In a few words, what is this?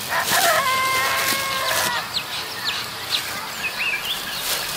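soil, rooster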